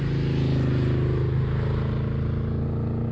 stolzembourg, rue principale, motorbike
A motorbike passing by on the road to Vianden.
Stolzemburg, Hauptstraße, Motorrad
Ein Motorrad fährt auf der Straße nach Vianden vorüber.
Stolzemborg, rue principale, motocycles
Une moto roulant sur la route en direction de Vianden.
Project - Klangraum Our - topographic field recordings, sound objects and social ambiences
Putscheid, Luxembourg, 9 August, ~23:00